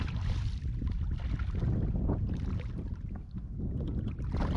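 Wind buffeting the microphone over water lapping and splashing against a kayak hull, with several brief splashes.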